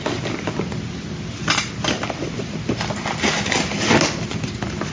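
Tissue paper rustling and crinkling as it is pulled out of a leather handbag's pocket, with a few sharper crinkles, the loudest about four seconds in.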